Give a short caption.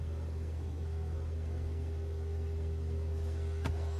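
A 2021 Toyota RAV4 Prime's heat pump compressor running in EV mode with the heater on.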